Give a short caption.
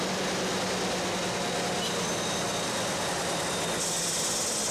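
Semi-truck engine running steadily at low speed as it hauls a loaded flatbed trailer, with a steady low hum.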